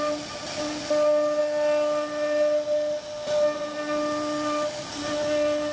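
CNC router carving a wooden door panel: a steady machine whine with overtones over a hiss of cutting, dropping out and coming back every second or so as the machine moves.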